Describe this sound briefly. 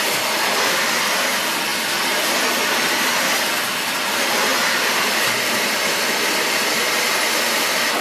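Dyson Big Ball Animal cylinder vacuum cleaner with an 800-watt motor, running steadily while its turbo-brush floor head is pushed back and forth over carpet.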